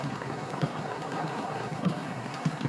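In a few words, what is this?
model train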